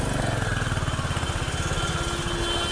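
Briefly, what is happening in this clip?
Royal Enfield Hunter 350's single-cylinder engine running as the bike is ridden, a steady low pulsing exhaust note.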